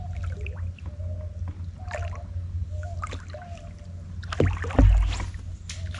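Small fishing boat on the water: a steady low rumble with faint knocks, clicks and water noise, and a dull thump about five seconds in.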